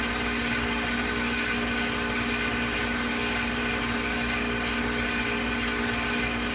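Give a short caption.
Film projector running: a steady mechanical whir with a constant hum, unchanging in level.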